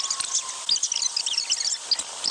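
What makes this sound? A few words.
children screaming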